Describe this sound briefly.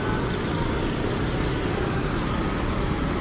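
Busy street traffic: motor scooters and cars running close by.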